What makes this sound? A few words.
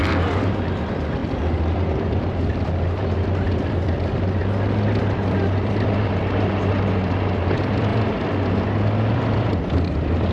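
bulldozer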